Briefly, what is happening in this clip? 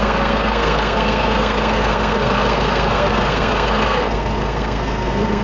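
A truck engine idling steadily, with people talking in the background. The background sound changes abruptly several times.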